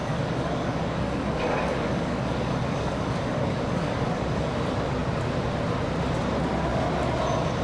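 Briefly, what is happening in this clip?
Diesel multiple-unit railcar's engines running steadily as the unit creeps slowly along the shed road, with faint short high squeaks.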